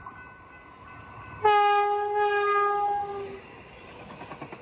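Metrolink Arrow diesel multiple unit passenger train sounding its horn in one loud blast of just under two seconds, starting about one and a half seconds in. Under the horn is the rumble of the train on the rails, with some wheel clicks.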